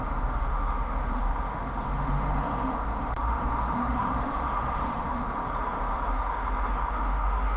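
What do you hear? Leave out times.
Steady low rumble of a stationary car's engine idling, heard from inside the cabin through a dashcam microphone.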